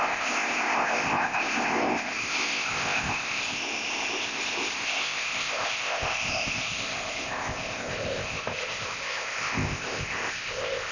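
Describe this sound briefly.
High-pressure washer jet spraying water onto a truck's tyres, wheel rims and mudguards, washing off mud: a steady loud hiss that changes in texture as the jet moves over rubber and metal.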